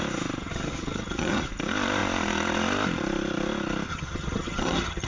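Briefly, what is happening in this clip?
Honda CRF dirt bike's four-stroke single-cylinder engine revving up and down again and again as the throttle is worked, with sudden knocks and clatter from the bike throughout.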